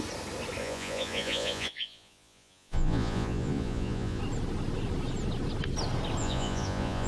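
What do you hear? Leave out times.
Forest birds calling.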